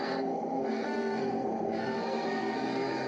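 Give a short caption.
1:16-scale Torro Panzer IV RC tank running: a steady mechanical whirr from its electric motors and its sound unit's simulated engine.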